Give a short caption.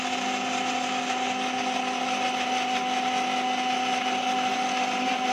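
Bajaj mixer grinder running at full speed with its small steel jar full of spices, a loud, steady motor hum with a higher tone over it and a grinding rattle.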